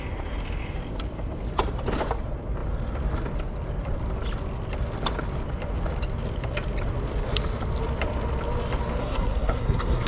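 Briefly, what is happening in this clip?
Bicycle riding along city streets: a steady low rumble of road and wind on the microphone, with scattered rattles and clicks from the bike and a faint steady hum.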